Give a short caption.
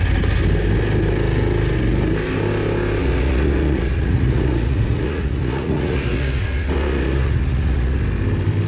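BMW F850GS parallel-twin motorcycle engine running.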